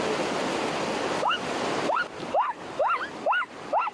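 Rushing stream water, a steady rush that drops away about two seconds in. From about halfway through, a run of short high calls, each rising and then falling in pitch, comes about twice a second.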